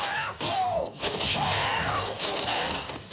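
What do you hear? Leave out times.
Martial-arts film fight sound: wooden staff and sticks whooshing and cracking against bodies, in quick sharp hits, mixed with short shouted battle cries that glide up and down in pitch.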